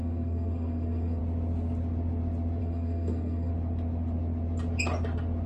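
Steady low hum, with a few light clinks about four and a half seconds in as a measuring cup meets the stainless steel mixing bowl.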